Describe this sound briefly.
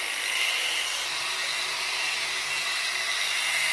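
Electric dual-action polisher running steadily with a foam pad, buffing rubbing compound into the clear coat of a motorcycle fuel tank.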